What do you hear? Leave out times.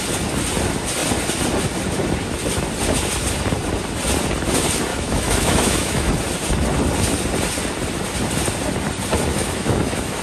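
Passenger train coach running at speed, heard at an open window: a steady rushing rumble of wheels on the rails mixed with the wind of the train's motion.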